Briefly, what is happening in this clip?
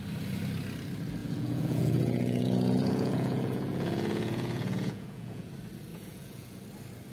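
Motor vehicle engine and road noise while driving in street traffic, with motorcycles among it; the engine pitch rises and falls as the vehicle speeds up and slows.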